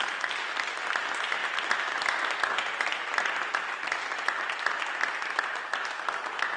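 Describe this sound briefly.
Applause from a small audience, the separate hand claps plainly distinct.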